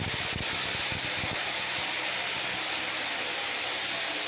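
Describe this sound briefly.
Corded electric drill boring into the base of a plastered masonry wall, running steadily.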